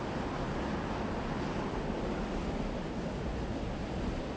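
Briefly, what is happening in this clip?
Wind buffeting the microphone of a camera on a moving bicycle: a steady deep rush of noise with no clear tones.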